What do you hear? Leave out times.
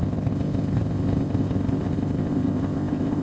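Yamaha R1 sport bike's inline-four engine held at high revs through a long wheelie, its note climbing slowly, with a few brief rushes of wind noise.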